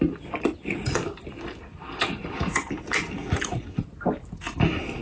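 Close-miked chewing of a mouthful of takeaway noodles: quiet, wet mouth clicks and smacks coming irregularly, with no steady rhythm.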